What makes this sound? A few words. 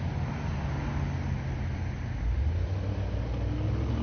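car engine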